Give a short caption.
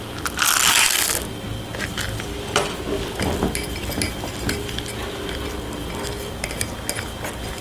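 Small metal whisk clicking and scraping against an enamel mug as cocoa powder and chocolate are stirred into batter.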